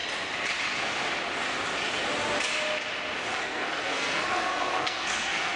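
Ice hockey play on the rink: skate blades scraping the ice and sticks clacking, with a sharp crack right at the start as the puck is played off a faceoff.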